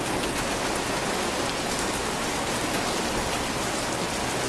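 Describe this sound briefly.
Heavy thunderstorm rain falling steadily on pavement and parked cars, with a few sharp ticks of single impacts now and then.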